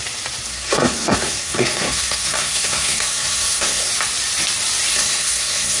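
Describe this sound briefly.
Shelled clam meat sautéing in hot olive oil with garlic, onion and ginger in a stainless steel pan: a steady sizzle, with a wooden spatula knocking and scraping against the pan as it stirs.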